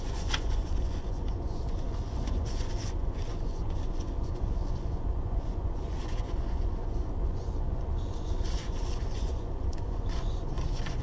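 Inside a stationary car's cabin: the engine idles with a steady low rumble while sheets of paper are handled, rustling on and off every second or two.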